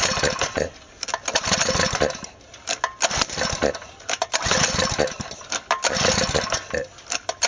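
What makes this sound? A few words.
pull starter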